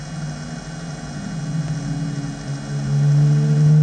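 Steady electrical hum with a second, higher tone above it. It grows louder about three seconds in.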